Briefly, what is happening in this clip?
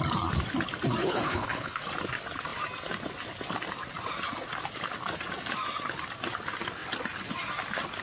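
Pigs grunting and moving about in a pen.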